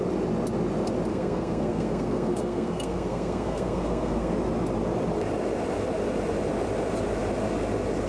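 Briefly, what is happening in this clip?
Dash 8-200's twin turboprop engines and propellers heard from the cockpit on the landing rollout.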